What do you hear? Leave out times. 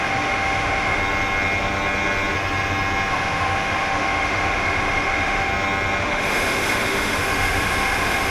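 A steady, unchanging droning hum made of many held tones over a soft hiss.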